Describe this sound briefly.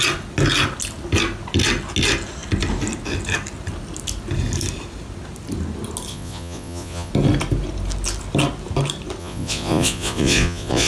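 Close-miked chewing and biting of fried momos and Hakka noodles, with wet mouth sounds.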